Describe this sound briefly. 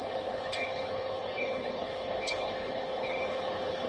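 Diesel freight locomotive's chime air horn sounding the grade-crossing pattern: two long blasts, one short.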